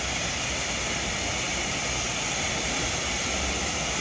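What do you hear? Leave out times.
Freight train passing.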